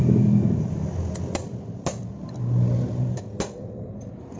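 Sharp metal taps of a hammer on the seal-housing cover of a Honda Grand's engine as it is worked loose, five or so strikes with the loudest about two and three and a half seconds in, over a low steady hum.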